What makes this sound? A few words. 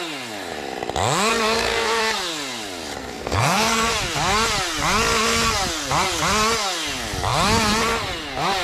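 chainsaw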